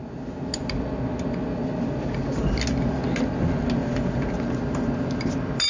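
Light, scattered metallic clicks of hand tools being handled, with a louder clatter near the end, over a steady low hum.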